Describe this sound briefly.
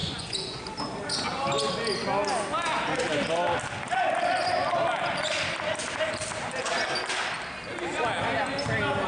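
A basketball bouncing on a gym's hardwood floor in a series of knocks as players move up the court, with shouting from spectators and players echoing around the hall.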